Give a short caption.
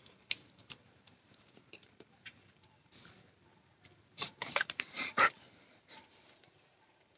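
Close-up mouth noises of a person eating instant Maggi noodles: scattered chewing and smacking clicks.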